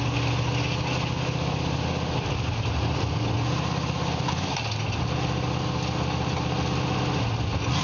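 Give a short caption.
Dirt-track race car's engine from inside the cockpit, running hard in a race. The revs climb.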